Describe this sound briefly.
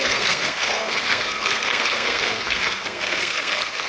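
Sheets of white packing paper crinkling and rustling as hands crumple and spread them to line a cardboard box, a continuous crackle of many small snaps.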